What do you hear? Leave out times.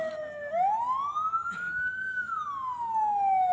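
Ambulance siren sounding a slow wail: each cycle rises quickly in pitch.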